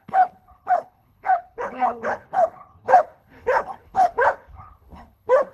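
Several dogs barking repeatedly, about two barks a second, with more barks overlapping from about one and a half seconds in.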